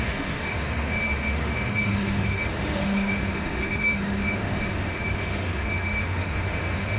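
Steady low drone of the ferry's engines, heard on the enclosed car deck, with a thin steady high whine over it.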